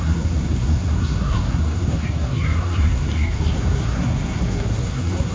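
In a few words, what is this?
insects and birds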